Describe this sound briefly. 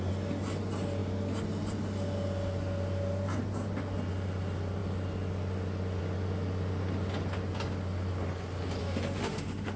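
An engine running at a steady pitch throughout.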